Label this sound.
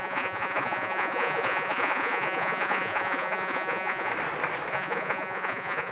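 audience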